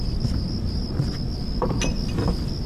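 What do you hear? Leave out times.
Crickets chirring steadily in one high, faintly pulsing tone, with a few faint clicks and knocks.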